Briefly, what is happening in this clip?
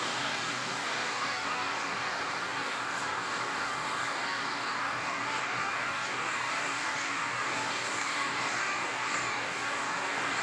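XCMG mobile truck crane's diesel engine running steadily while the crane hoists a suspended load, a constant hum of many steady tones over a dense mechanical noise.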